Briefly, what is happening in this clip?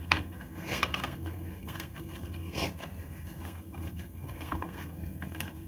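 Hands settling a juniper's roots into a pot of expanded clay and peat mix: soft rustling and crumbling with scattered light clicks.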